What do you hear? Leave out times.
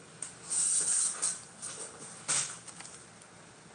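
Handling noise: rustling bursts and a sharp knock as a stainless steel tumbler is turned and set down on paper on a craft table.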